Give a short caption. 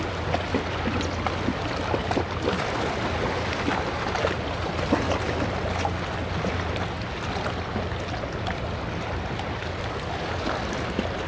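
Choppy sea water lapping and splashing close by, a steady rush dotted with small splashes, over a constant low rumble.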